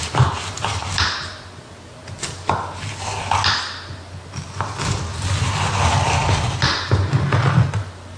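Kitchen knife cutting through a pan of Rice Krispie treats, its blade tapping and clinking against the bottom of a glass baking dish, a handful of sharp taps with a short ring.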